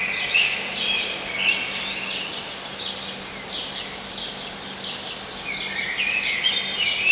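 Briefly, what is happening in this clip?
Dawn chorus of many small birds: a dense, continuous mix of high chirps and short falling calls, over a faint steady low hum.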